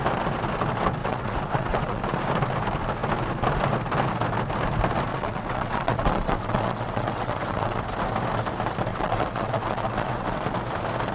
Soundscapes > Nature
Light Autumn Rain on the Metal Roof of the Car #002
The sound of November rain on the metal roof of the car
autumn, car, field-recording, metal, rain, raining, water, weather